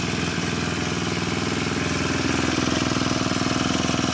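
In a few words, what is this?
brush cutter engine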